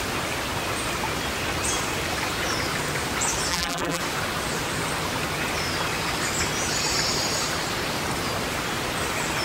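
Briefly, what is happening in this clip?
Forest ambience: a steady rushing background with small birds chirping at intervals.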